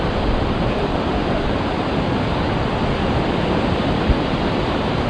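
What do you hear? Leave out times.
Surf washing onto a sandy beach in a steady rush, with gusts of wind on the microphone.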